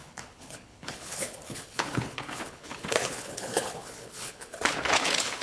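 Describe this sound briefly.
A cardboard shipping box being opened by hand: packing tape cut and torn, flaps pulled open and brown packing paper crinkling. It is an irregular run of scrapes, rips and rustles with sharp clicks.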